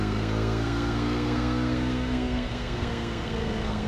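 Honda CB300R's single-cylinder engine running under way. Its pitch rises a little, then eases off from about two seconds in, over a steady rush of wind noise.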